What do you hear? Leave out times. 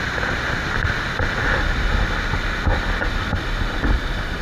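Water pouring over a small river weir, a steady rush, with a dozen or so sharp clicks and knocks scattered through it.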